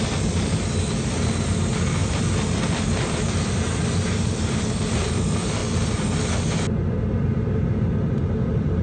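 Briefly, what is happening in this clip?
Airbrush spraying paint with a loud, steady hiss over a low hum.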